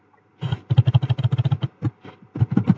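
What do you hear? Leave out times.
Computer keyboard typing: several quick runs of key clicks with short pauses between them, as a password is keyed in at a terminal prompt.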